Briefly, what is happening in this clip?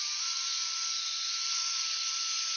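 Cordless drill-driver spinning a 3-inch foam polishing pad against a car headlight lens coated in abrasive polish.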